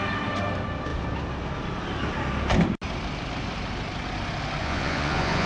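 Vehicle engine and street traffic noise, with one sharp thud just before the middle, like a car door slamming shut. After it, a steady rumble and road hiss as the Bolero pickup drives along.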